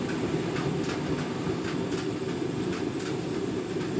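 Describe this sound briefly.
Candy Grand'O Vita front-loading washing machine's drum turning wet laundry in a deep rinse: a steady rumble with irregular clicks and splashes as the load tumbles, while the rinse water drains.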